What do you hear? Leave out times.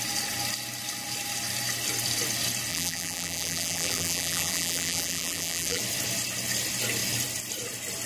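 Toilet tank refilling through a newly installed float-cup fill valve: a steady rush of water pouring and splashing into the tank.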